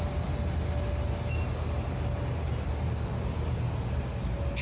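Steady low rumble of outdoor background noise with a faint steady hum, broken by one short sharp click near the end.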